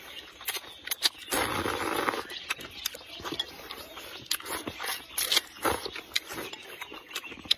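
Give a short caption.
People slurping rice noodles from soup bowls and chewing with wet smacking.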